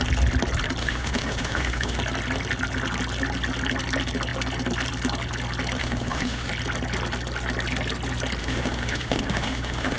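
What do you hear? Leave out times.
A stream of water pouring steadily into a tank and splashing on the surface, with a low steady hum underneath.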